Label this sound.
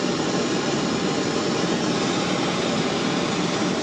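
blow lamp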